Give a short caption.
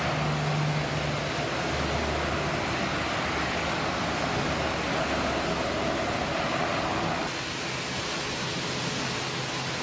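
Bombardier Dash 8 Q300 turboprop taking off: its two engines and propellers drone at takeoff power.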